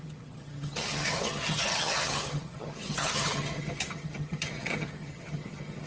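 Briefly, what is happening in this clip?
Plastic venetian window blinds being handled and tilted open.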